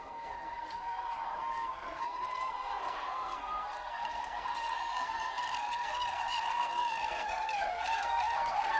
Urban Centre, Binga, Zimbabwe - Women's March to Freedom Square
recordings from the first public celebration of International Women’s Day at Binga’s urban centre convened by the Ministry of Women Affairs Zimbabwe
29 April 2016, 10:36